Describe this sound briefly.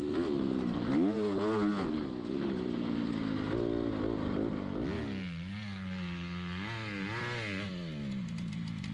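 Dirt bike engine being ridden hard around a motocross track, its pitch repeatedly climbing and dropping as the throttle is opened and closed and the gears change.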